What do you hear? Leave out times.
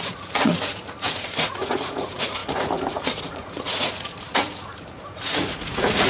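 Thin plastic bags crinkling and rustling as green ume plums are scooped into them by hand, with short knocks of the firm fruit against each other, in irregular bursts.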